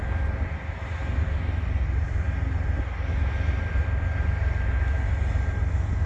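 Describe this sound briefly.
Two Amtrak GE P42 diesel locomotives running as the train passes.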